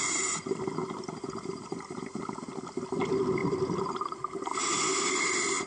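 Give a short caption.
Scuba breathing through a regulator underwater.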